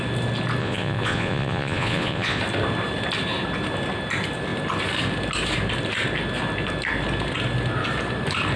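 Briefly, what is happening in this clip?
Close-up eating by hand from a steel plate: wet mouth smacks and chewing of a rice meal, with fingers mixing rice and scraping and tapping the plate.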